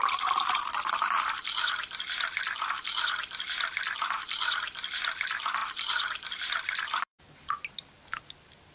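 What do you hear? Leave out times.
Water drops falling into water.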